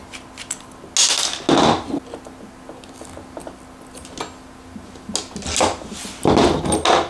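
Metal hand tools clicking and knocking against a 3D printer hotend as it is taken apart with a small screwdriver and pliers. There are a few sharp clicks, two about a second in and a cluster near the end.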